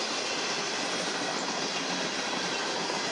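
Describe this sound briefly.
Union Pacific freight train of empty intermodal flatcars rolling steadily past, its wheels rumbling and clattering over the rail.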